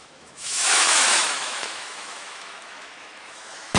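A borracho firework rocket hissing loudly as its motor fires, the rush swelling about half a second in and then tailing off, followed near the end by a loud bang as it bursts.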